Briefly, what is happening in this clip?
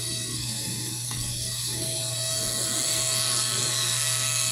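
Homemade Snap Circuits motor siren with a paper rotor running flat out: a loud, steady high-pitched tone.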